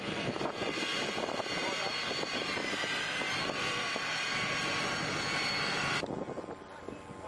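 An off-road 4x4's engine running hard under load, a dense drone with voices mixed in; about six seconds in the sound cuts abruptly to a quieter, thinner engine noise.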